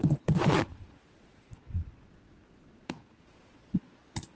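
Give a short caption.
Typing on a computer keyboard, picked up close: irregular clicks and knocks in short clusters of a few keystrokes with pauses between them, some strokes heavier and thumpier than others.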